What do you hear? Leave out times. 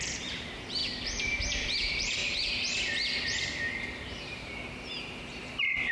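Birds chirping in quick runs of sharp, high calls, with three louder flurries.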